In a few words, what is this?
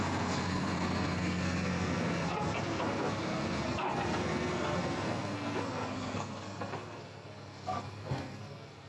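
dump truck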